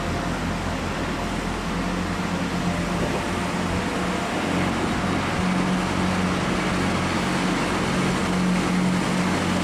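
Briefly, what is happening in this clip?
Diesel multiple-unit trains running through a station, one moving off and another arriving. The engines and wheels on rail make a continuous rumble.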